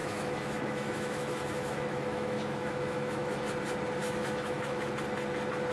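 Brush strokes on watercolour paper: short, faint, scratchy dabs, grouped at the start and again about four to five seconds in, over a steady electrical hum.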